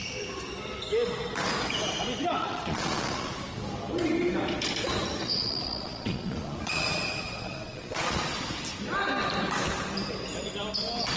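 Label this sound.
badminton racket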